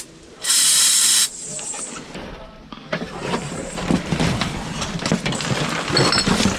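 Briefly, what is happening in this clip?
Two short hissing bursts from an aerosol spray can.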